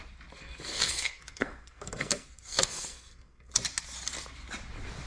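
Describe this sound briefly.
Sheets of paint protection film rustling and crinkling as they are handled on the workbench, in irregular bursts with scattered clicks and taps.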